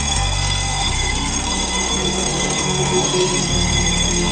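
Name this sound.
alarm clock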